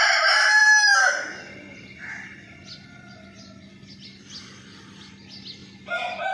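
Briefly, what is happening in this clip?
Rooster crowing.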